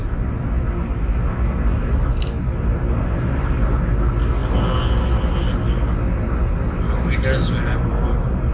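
Steady low rumble of a car cruising on an expressway, heard from inside the cabin: tyre and engine noise with no change in pace.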